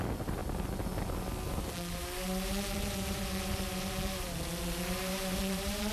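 Quadcopter drone's motors and propellers humming steadily as heard from its onboard camera, the pitch wavering slightly, over wind rushing across the microphone. The hum stands out more clearly from about one and a half seconds in.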